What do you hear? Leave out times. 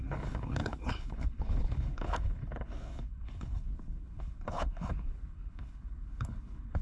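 Microfiber towel rubbing and wiping over a car's plastic centre console and gear-shifter trim, with scattered small clicks and taps against the plastic.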